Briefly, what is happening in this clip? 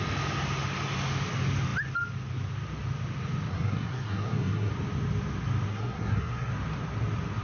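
Distant diesel-hauled express train approaching along the line, heard as a steady low drone with a hiss over it.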